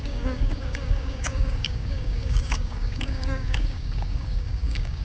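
Insects buzzing: a steady high, thin drone with a lower buzzing hum beneath it, broken by scattered sharp clicks.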